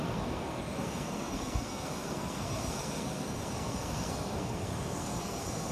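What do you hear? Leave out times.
Steady low rumble of wind and storm surf on a beach, the wind buffeting the microphone.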